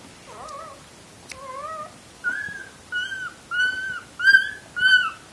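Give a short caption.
Newborn Central Asian Shepherd (Alabai) puppies whimpering and squealing while nursing.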